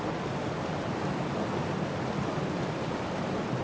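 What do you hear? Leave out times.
Small forest stream spilling over a low cascade into a pool: a steady rush of running water.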